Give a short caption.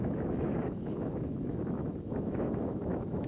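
Wind rumbling on the microphone, with scattered small clicks and rustles of shells being picked up by hand from dry grass.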